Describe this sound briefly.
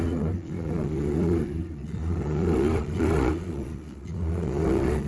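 Off-road rock buggy's engine revving hard.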